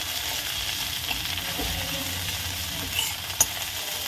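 Chopped raw green tomato, green chillies and peanuts sizzling in oil in an iron kadhai, stirred and tossed with a metal spatula. Two sharp clicks of the spatula on the pan come about three seconds in.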